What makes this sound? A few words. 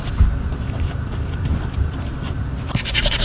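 pencil on paper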